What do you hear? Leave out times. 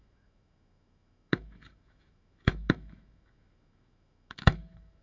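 Aerial fireworks going off.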